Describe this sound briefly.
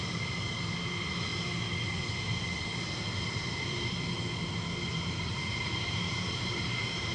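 F-16 fighter jet engine idling on the ground.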